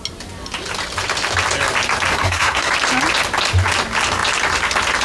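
Audience applauding, starting about half a second in after a short hush.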